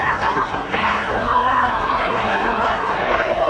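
Several people talking and calling out at once, in loud overlapping chatter with no single clear voice.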